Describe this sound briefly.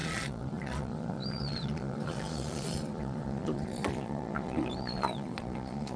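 Scattered clicks and knocks of fishing gear handled on a boat deck, with a few brief rustles, over a steady low hum.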